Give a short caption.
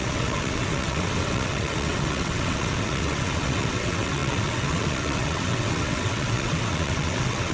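Steady, even rushing noise inside a car's cabin, the car's running and road noise, with no change in level throughout.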